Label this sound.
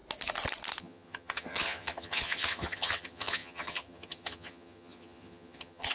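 foil wrapper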